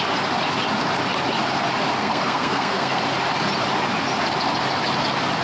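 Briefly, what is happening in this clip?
Steady rush of flowing river water, an even hiss that keeps on without a break.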